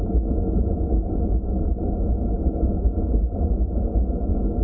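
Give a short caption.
Steady low rumble of bicycle tyres rolling along a trail.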